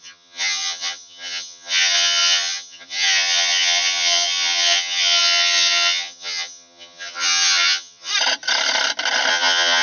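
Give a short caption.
Jigsaw cutting into plywood in repeated bursts, its motor whine shifting in pitch and cutting out between cuts.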